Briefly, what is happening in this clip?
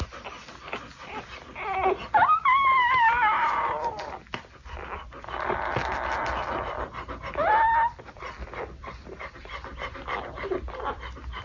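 Newborn English springer spaniel puppies squealing and whimpering as they nurse.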